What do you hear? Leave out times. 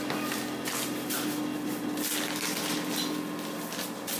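Hands kneading soft potato gnocchi dough on a sheet of parchment paper: irregular rustling and crinkling of the paper with quiet squishing of the dough.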